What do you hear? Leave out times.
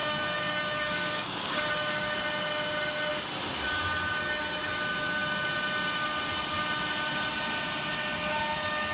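Router spindle of a home-built CNC router running with a steady high whine and the hiss of the bit cutting letters out of a wood sheet. The pitch of the whine shifts slightly a few times.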